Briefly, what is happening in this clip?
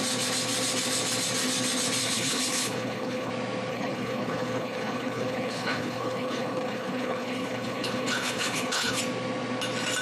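Hand wire brush scrubbing a fresh MIG weld bead on steel to clean it up, in two long spells of steady scratching.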